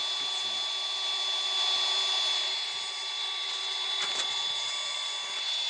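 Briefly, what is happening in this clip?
The small battery-powered electric blower of a homemade vacuum drum seeder runs with a steady high whine.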